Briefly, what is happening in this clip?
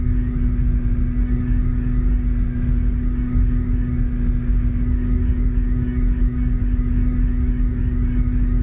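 Onboard sound of a radio-controlled model airplane in cruise: its motor and propeller running at a steady, unchanging pitch, over a low rushing rumble.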